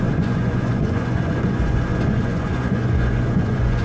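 Electric power seat motor running, driving the bucket seat along its track. A steady hum and whine with a soft tick roughly every two-thirds of a second.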